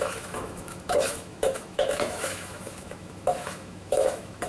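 Metal spoon stirring lemon pieces coated in sugar, salt and chili powder in a stainless-steel cooker container, clinking against the steel sides about eight times at an uneven pace, each knock ringing briefly.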